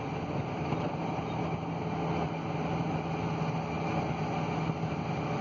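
Ford Transit van's diesel engine and road noise heard from inside the cab while cruising, a steady drone.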